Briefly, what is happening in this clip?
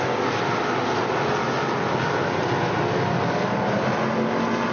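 Several hobby stock race car engines running hard at once on a dirt oval, their pitch rising and falling as the cars lap through the turns.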